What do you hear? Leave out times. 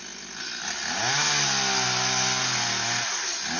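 Chainsaw cutting into the crown of a coconut palm.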